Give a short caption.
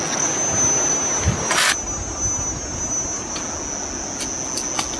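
Insects in the forest singing at one high, steady pitch with a slight waver. A few sharp snaps of twigs and stems stand out over it.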